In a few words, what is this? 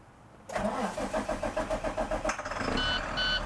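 truck engine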